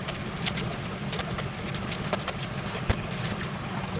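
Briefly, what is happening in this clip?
Home cooking sounds: scattered clinks and knocks of utensils, pans and dishes over a steady low hum.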